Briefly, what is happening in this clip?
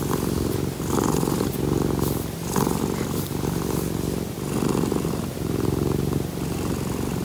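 White cat purring steadily while being stroked. A soft, low rumble swells and fades in a regular rhythm.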